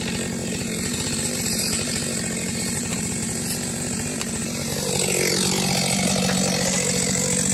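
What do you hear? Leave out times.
Chainsaw engine running steadily.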